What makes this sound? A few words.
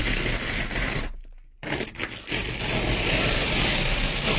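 velcro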